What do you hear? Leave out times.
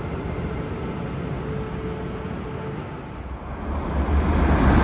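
MTRX Stadler FLIRT electric express train running past the platform at speed.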